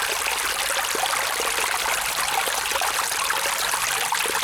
wermelskirchen, aschenberg: sellscheider bach - the city, the country & me: creek
the city, the country & me: may 7, 2011
Wermelskirchen, Germany